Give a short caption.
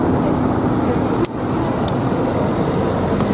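Street ambience: a steady rumble of road traffic with people's voices faintly mixed in, and no bells ringing.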